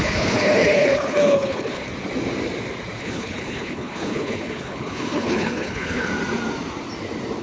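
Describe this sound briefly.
South Western Railway electric multiple-unit trains running through a station.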